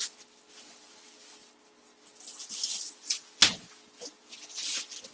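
Clear plastic bag crinkling and rustling in short bursts as it is worked over an object, with one sharp click about three and a half seconds in.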